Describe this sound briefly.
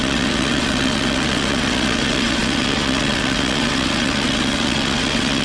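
Wheel Horse 310-8 garden tractor's engine running steadily, driving its front-mounted snowblower.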